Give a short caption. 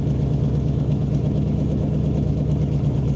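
Muscle car engine idling in a large, echoing room.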